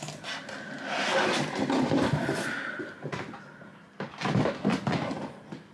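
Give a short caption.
Rustling of paper and packaging while a book is handled.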